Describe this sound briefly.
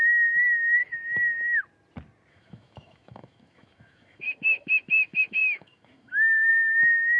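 A person whistling in a repeating pattern.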